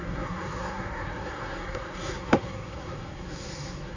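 Steady low rumble heard from inside a pickup truck's cab, with a single sharp click about two and a half seconds in.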